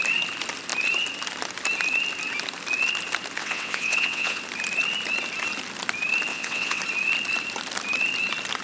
Lunsford Corner, pond, Arkansas, USA - Spring Peepers (frogs) at Lunsford Pond
Recorded at 2 am at Lunsford Corner pond, near Lake Maumelle, central Arkansas, USA. Rain falling. The pond is about 10 feet from the microphones, which were mounted on a tree and left to record overnight. Excerpt from 14 hour recording. Microphones: Lom MikroUsi pair. Recorder: Sony A10.
23 February 2020, 02:00